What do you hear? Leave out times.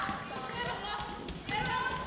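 A basketball bouncing on a wooden sports-hall court amid players' and spectators' shouts and calls.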